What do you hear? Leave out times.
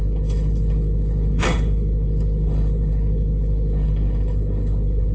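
Steady low mechanical hum at an unchanging pitch.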